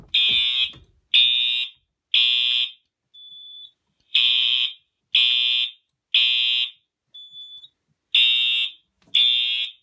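Wheelock fire alarm horn sounding the temporal code-3 evacuation pattern: three half-second blasts a second apart, a pause, then the group again, three rounds in all. A click comes right at the start, and a faint short beep sounds in each pause.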